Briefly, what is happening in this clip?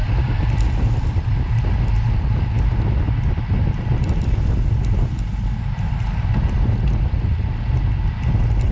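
Steady low rumble of a moving vehicle, with faint scattered clicks.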